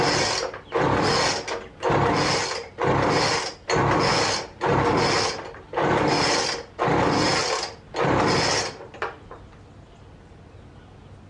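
Pull-start cord of a gas leaf blower being yanked over and over, about once a second, nine pulls in all, each a rasping whir of the recoil starter. The engine does not catch, and the pulling stops about eight and a half seconds in.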